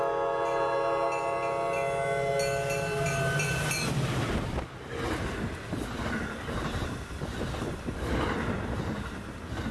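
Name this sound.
train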